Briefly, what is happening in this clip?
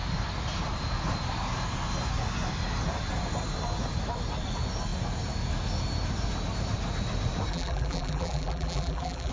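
Union Pacific Big Boy 4014, a 4-8-8-4 articulated steam locomotive, working past at close range.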